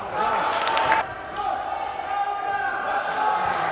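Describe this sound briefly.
Live game sound of a basketball game in a large hall: a ball dribbled on the hardwood court and voices of players and coaches calling out, cut abruptly several times as one play gives way to the next.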